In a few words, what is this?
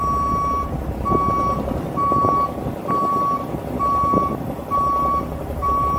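backup alarm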